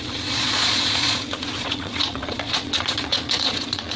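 Foil sachet rustling as jelly premix powder is tipped into a steel bowl of hot water, followed from about halfway by a spoon stirring and clinking against the steel bowl in quick, irregular clicks.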